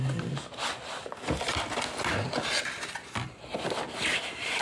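Cardboard processor retail box being handled and turned in the hands: rustling and scraping of the carton, with several sharp taps and clicks, the loudest about two seconds in and again just before the end.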